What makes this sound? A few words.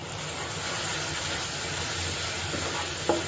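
frying food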